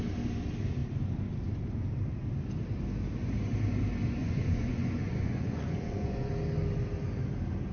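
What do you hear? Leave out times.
Car driving slowly, heard from inside the cabin: a steady low engine and road rumble.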